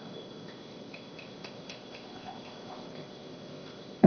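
Whiskey being poured from a bottle into a tasting glass: faint gurgling blips, about four a second, that stop about three seconds in.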